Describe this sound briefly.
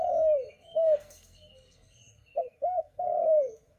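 Spotted dove cooing in repeated phrases of short, rolling coos, with brief pauses between them.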